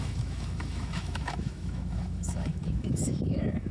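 Steady low rumble of a car cabin while driving slowly, with faint hushed voices and a few light taps and clicks near the end.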